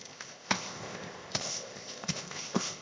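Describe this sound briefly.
Black-powder muskets firing blanks in a scattered, irregular popping.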